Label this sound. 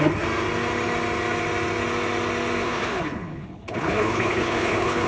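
blender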